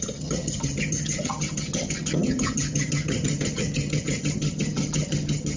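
A fork beating an egg in a stainless steel mixing bowl: rapid, even metal clinks and scrapes against the bowl, with one heavier knock about two seconds in as the bowl is tipped. The strokes stop just before the end.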